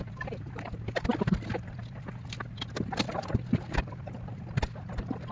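Irregular light clicks and taps of small thin plywood model-kit parts being handled and set down on a wooden tabletop, over a low steady hum.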